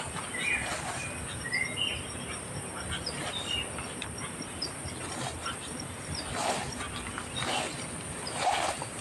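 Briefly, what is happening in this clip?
Birds chirping in short scattered calls over a steady high-pitched buzz, with rustles and snaps of footsteps brushing through leafy undergrowth.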